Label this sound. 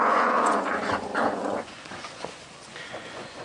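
puppy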